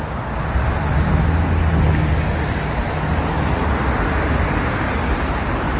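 Street traffic: cars and a pickup truck driving past on a multi-lane road, with a low engine hum swelling as a vehicle passes close, about a half to two and a half seconds in, over steady tyre and road noise.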